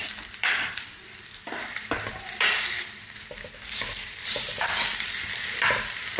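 Wooden spatula stirring and scraping soaked basmati rice, vegetables and pineapple pieces around a pan, in irregular strokes about once a second, over a light sizzle as the rice fries before the water goes in.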